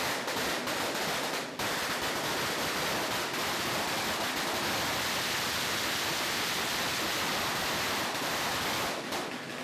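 A long firecracker string (a 'sawa', or Judas' belt) going off in a dense, rapid crackle of cracks for about nine seconds, then thinning to scattered pops.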